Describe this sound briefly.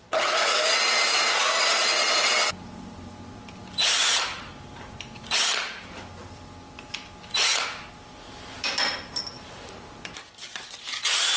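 Power tools run in bursts.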